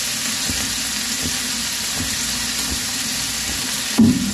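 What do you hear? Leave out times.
Sliced vegetables sizzling steadily in oil in a frying pan.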